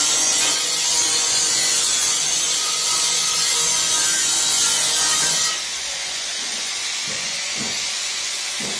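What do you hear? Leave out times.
Handheld angle grinder with an abrasive disc grinding along the edge of a rusty steel sheet, its motor whine shifting in pitch as the load changes.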